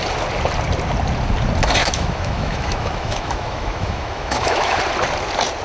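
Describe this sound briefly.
Shallow river water running.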